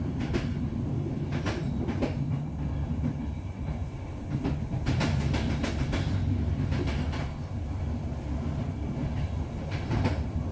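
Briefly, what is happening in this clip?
Passenger train running, heard from on board: a steady rumble of the coach on the track, with the clickety-clack of wheels over rail joints.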